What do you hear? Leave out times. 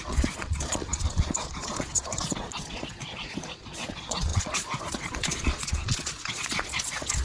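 Footsteps crunching on a gravel path strewn with dry fallen leaves, an irregular patter of small crunches, along with a Pekingese's heavy breathing as it hurries along on its leash.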